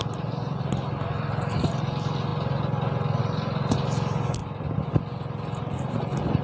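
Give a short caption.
Small engine-driven water pump running steadily, dewatering a flooded sewer trench through its suction hose, with a few sharp knocks over it.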